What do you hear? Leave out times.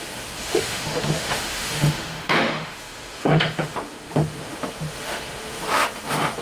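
A few wooden knocks and some handling.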